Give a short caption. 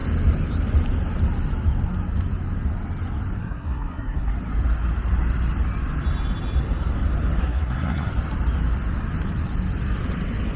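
Outdoor ambience: a steady low rumble with a light hiss over it.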